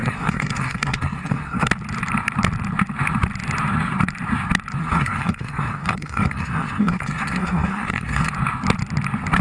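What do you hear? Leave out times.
Dog sled running over a packed snow trail: a loud, steady scraping rumble from the runners, broken by frequent small knocks and rattles as the sled jolts.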